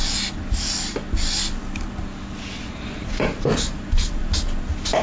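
Felt-tip marker scratching across paper in three short strokes, followed by a few sharp clicks.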